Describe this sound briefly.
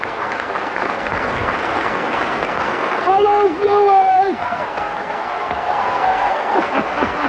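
Studio audience applauding steadily as the guests are introduced.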